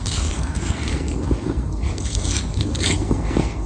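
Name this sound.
snow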